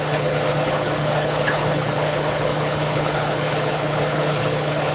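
Steady hum with a hiss, like a running fan motor, and a faint tick about one and a half seconds in.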